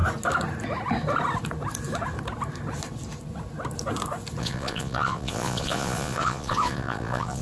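Long-haired guinea pig making short, faint squeaks ("puipui") every second or so while being bathed, with light wet patter from hands working shampoo into its fur.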